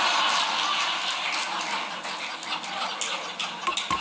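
Audience applauding, loudest at first and slowly dying away.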